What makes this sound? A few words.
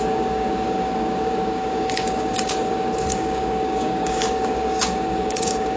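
electric motor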